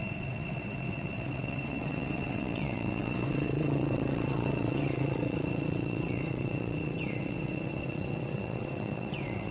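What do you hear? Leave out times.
Outdoor ambience.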